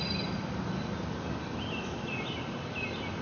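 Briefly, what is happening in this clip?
Several songbirds singing and chirping in short overlapping phrases and trills over a steady background hiss.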